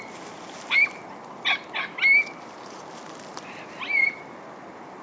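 A young dog yelping in six short, high-pitched cries, five in quick succession and one more about four seconds in. These are the yelps of a dog in pursuit of a rabbit.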